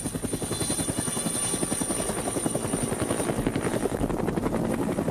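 A fast, even mechanical chopping, many beats a second, with a thin high whine over it; it cuts off suddenly near the end.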